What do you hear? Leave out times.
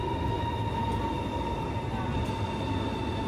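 A CRH 'Hexie' high-speed electric train running along the station platform as it pulls in: a steady rumble with a high, even whine over it.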